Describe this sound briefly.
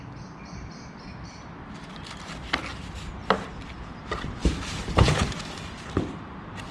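A cat rolling and pawing inside a cardboard box: scratchy rustling of claws on the cardboard and a scattering of sharp taps and knocks against the box.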